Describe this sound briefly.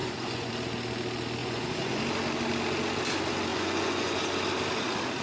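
Tractor engine running steadily at idle, powering the hydraulics that fold in the wings of a Zagroda land roller.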